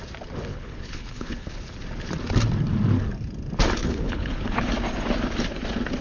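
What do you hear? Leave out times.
Mountain bike riding fast down a dirt trail: a steady rush of wind on the microphone, with tyre noise and the bike's chain and frame rattling.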